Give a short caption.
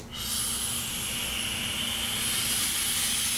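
Vape mod firing its coil through one long drag.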